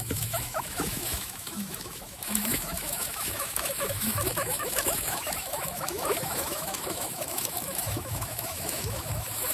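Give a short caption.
A group of guinea pigs squeaking excitedly, many short overlapping calls over rustling straw.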